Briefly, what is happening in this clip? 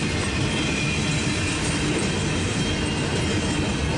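Intermodal freight train's double-stack well cars rolling past at steady speed: continuous rumble and clatter of steel wheels on the rails.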